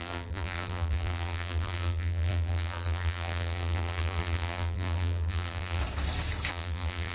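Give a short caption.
Glass bangles clinking and tapping against each other as they are handled and set down, in irregular light clicks.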